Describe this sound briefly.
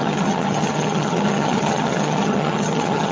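Cuisinart food processor motor running steadily, its blade mixing flour and cold water into pizza dough.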